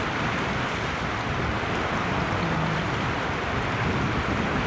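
River water rushing steadily over a low weir and through churning white standing waves, a constant even noise.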